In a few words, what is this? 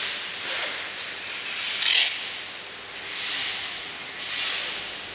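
plastic wrap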